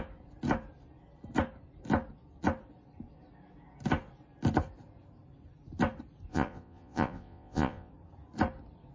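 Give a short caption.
Pure Komachi HD kitchen knife slicing a green chile on a plastic cutting board: sharp knocks of the blade on the board.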